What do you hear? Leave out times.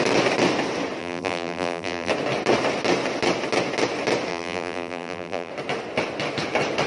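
Aerial fireworks going off in repeated volleys.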